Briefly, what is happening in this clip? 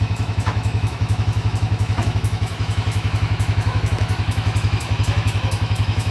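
SYM Bonus X's single-cylinder four-stroke engine idling steadily with an even, fast pulse.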